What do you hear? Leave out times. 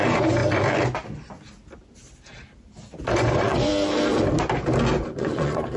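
Singer Tradition sewing machine stitching in runs.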